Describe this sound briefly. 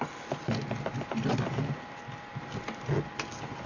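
Kitchen knife cutting through the crisp fried coating of Chicken McNuggets on a cutting board.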